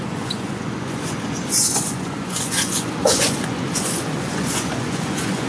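Dry fallen leaves crackling and rustling as monkeys move and pick through the leaf litter: a string of short crackles starting about one and a half seconds in, over steady low background noise.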